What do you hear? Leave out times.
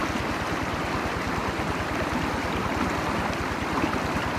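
Stream water rushing steadily.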